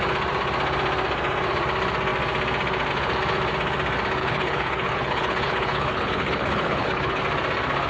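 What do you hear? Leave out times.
The two-cylinder, air-cooled D-21 diesel of a T-25 tractor running steadily and loudly under load while pulling a row hiller, heard from the cab.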